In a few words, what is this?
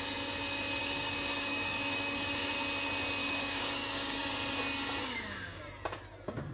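vacuum cleaner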